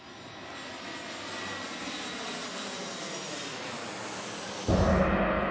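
Airplane flying overhead, its jet noise building and slowly dropping in pitch as it passes. About five seconds in, a sudden deep boom cuts in and fades away.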